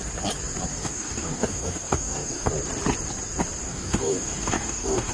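Crickets chirring in a steady high drone, with scattered short clicks and a few short grunts from piglets in the second half.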